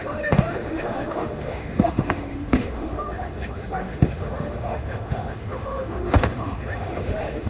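Foam-padded boffer swords striking round padded shields: a series of sharp knocks, about six, the loudest a quick double hit about six seconds in. Background voices run underneath.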